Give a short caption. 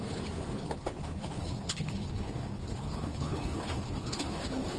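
Subaru Impreza Group A rally car's turbocharged flat-four engine driven hard on gravel, heard from inside the cabin. The engine note climbs and breaks off again and again through the gear changes, with stones clicking and rattling against the car.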